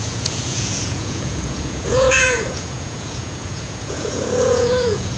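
20-day-old kitten mewing twice: a short meow about two seconds in, then a fainter, longer one about two seconds later.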